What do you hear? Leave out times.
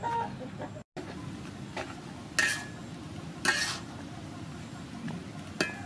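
Metal spatula clanking and scraping against an aluminium wok as beef and leafy greens are stir-fried, about a dozen irregular strikes over a light sizzle. A chicken clucks now and then in the background.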